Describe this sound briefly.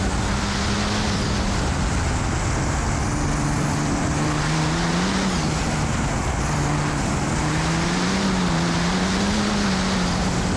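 A 6.7 Cummins inline-six diesel race engine with compound turbochargers, heard onboard while the truck is driven hard up a winding mountain road. Its note rises and falls repeatedly as the driver gets on and off the throttle through the bends, over a steady rush of air and road noise.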